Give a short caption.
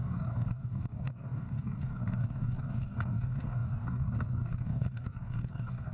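Steady low rumble of wind on the microphone and mountain bike tyres rolling over a dirt trail, with scattered small clicks and knocks as the bike goes over bumps.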